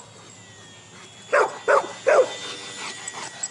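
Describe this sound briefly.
Dogs barking in short bursts.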